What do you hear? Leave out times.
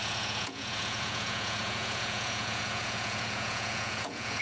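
A tractor engine runs steadily, powering a red PTO-driven wood-processing machine.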